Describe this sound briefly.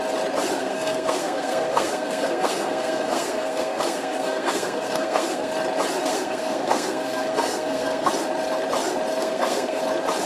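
Power hacksaw with a worn blade cutting through steel bar under coolant: a steady motor hum with a regular click on every stroke.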